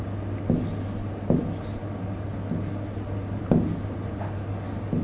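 Marker pen writing on a whiteboard: several short scratchy strokes, with light taps as the tip touches the board.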